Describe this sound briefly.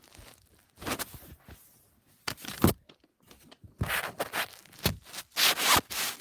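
Handling noise from a phone being picked up and moved: cloth brushing and rubbing over the microphone in irregular scrapes.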